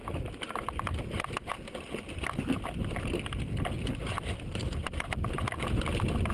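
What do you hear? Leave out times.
Footsteps on a rocky, gravelly trail: a continuous crunching and clattering of footfalls and loose stones, growing louder.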